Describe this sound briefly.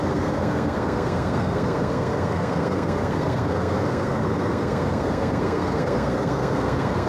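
Engines and machinery of a 72 m offshore supply vessel running steadily as she moves slowly astern close by: an even, low running noise with a faint steady whine over it.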